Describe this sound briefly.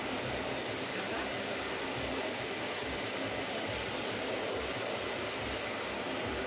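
Samsung vacuum cleaner running steadily, a continuous rushing suction with a thin high whine, as its floor nozzle is passed over a cat's fur.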